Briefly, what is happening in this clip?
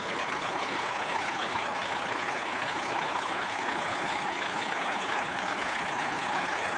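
Fire engine's diesel engine idling steadily close by.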